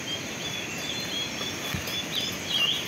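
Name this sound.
bird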